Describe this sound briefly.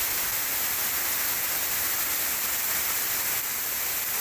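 Waterfall falling in thin streams and sheets over mossy rock ledges onto boulders: a loud, steady rushing hiss of pouring and splashing water.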